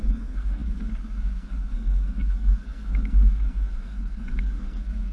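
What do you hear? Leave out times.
2007 Jeep Wrangler Unlimited Sahara's 3.8-litre V6 running as the Jeep crawls through a shallow rocky creek: a steady low rumble, with a few faint clicks.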